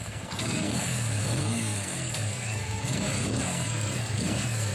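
Euro Keeyway Cafe Racer 152's single-cylinder air-cooled four-stroke engine running, its pitch rising and falling a few times. This is the sound check after a minor tune-up: valve tappet clearance adjusted to cure a tappet tick, and the carburetor cleaned.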